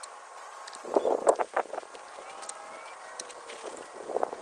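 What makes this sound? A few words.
leaves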